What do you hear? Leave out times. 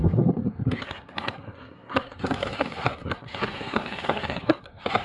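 Airsoft electric guns firing on full auto.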